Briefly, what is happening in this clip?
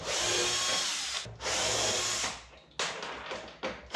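Cordless drill-driver running in four short stop-start spurts, the first the longest, as it backs out the screws holding a turn-signal lamp to the cabin's rear cladding.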